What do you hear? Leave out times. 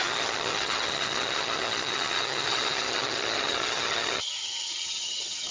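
A handheld electric power tool starts up with a rising whine and runs steadily.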